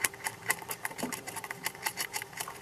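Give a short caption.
Kitchen knife slicing raw peeled potato into thin slices on a plastic cutting board.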